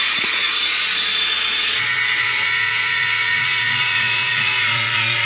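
Cordless power tool motor spinning up with a quick rising whine, then running steadily at full speed, its tone shifting slightly about two seconds in as it works.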